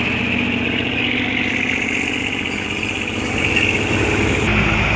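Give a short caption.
Heavily loaded diesel trucks labouring uphill.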